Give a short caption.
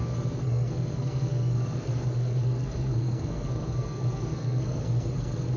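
Aluminium chip melting furnace running with a loud, steady low hum and constant high tones from its burners and fans.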